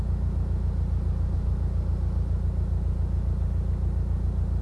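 Steady low rumble with a fine, even pulse, unchanged throughout.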